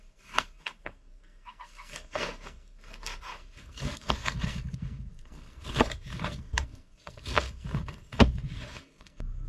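Meat cleaver chopping pork on a plastic cutting board over a wooden table: a series of sharp, irregular knocks, one or two a second, the hardest chop near the end.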